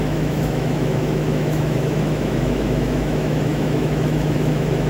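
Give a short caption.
Steady machine hum: a constant low drone over an even whoosh of air noise, unchanging in level.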